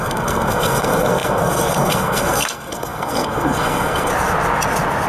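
Plastic protective cover being worked loose by hand from the start-relay housing on a refrigerator compressor, with scraping and rustling and one sharp click about two and a half seconds in.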